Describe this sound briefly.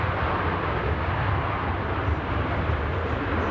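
Jet engines of a Boeing 737-800 (CFM56 turbofans) giving a loud, steady roar as the airliner rolls out along the runway after touchdown, with wind rumbling on the microphone.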